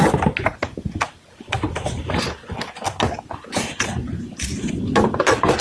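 Wooden OSB jig parts being worked together by hand: the tabs of short floor pieces pushed and tapped into slots in the jig's feet, giving a string of wood-on-wood knocks, clicks and scraping, busiest at the start and again near the end.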